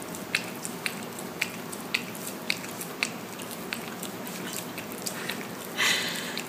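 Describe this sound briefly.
French bulldog licking and smacking peanut butter, a long irregular run of faint wet tongue-and-lip clicks.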